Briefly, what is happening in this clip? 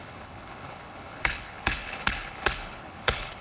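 Small hatchet chopping at the lower end of an upright wooden pole.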